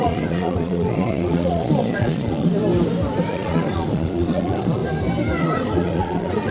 провулок Прибузький, Вінниця, Вінницька область, Україна - Alley12,7sound16makeshiftbeach
Ukraine / Vinnytsia / project Alley 12,7 / sound #16 / makeshift beach